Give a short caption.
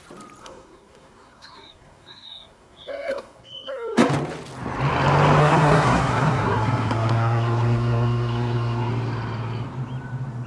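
A few bird calls and chirps.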